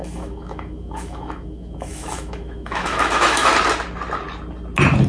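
Small gulping and sipping sounds from drinking out of a plastic tumbler, then a rattle of about a second as the tumbler is tipped and shaken. Near the end comes one loud, short burp.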